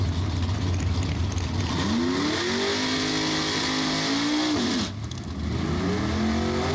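Chevy II Nova drag car doing a burnout: the engine revs climb and hold high while the spinning rear tyres screech. The sound breaks off abruptly a little past halfway, then the revs climb again.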